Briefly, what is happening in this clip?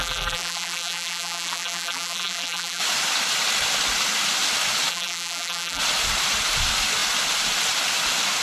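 Waterfall cascading down a rock face: a steady, even rush of falling water. A few brief low thumps come through.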